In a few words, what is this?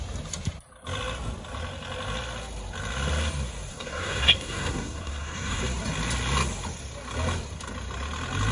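jeep engine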